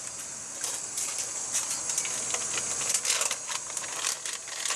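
Irregular rustling and light clicks and clatter from hands working at a stainless steel bowl and a plastic bag at the kitchen counter, over a steady high hiss.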